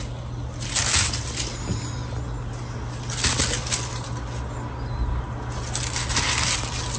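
Soft rustling in three short bursts, the first, about a second in, with a sharp click, over a low steady hum.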